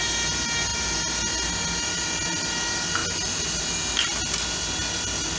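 Small electric motor of a Spin It cup turner running steadily, a whine with several fixed tones, as it rotates an epoxy-coated tumbler. A few faint clicks come about three and four seconds in.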